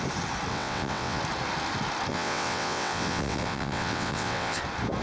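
Wind rush on the microphone and road rumble from a road bicycle rolling along in a group of riders, with a couple of sharp clicks near the end.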